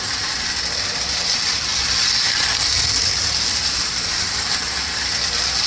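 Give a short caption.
Marx Commodore Vanderbilt tinplate toy train running laps of a small loop of tinplate track, its motor and wheels clattering steadily.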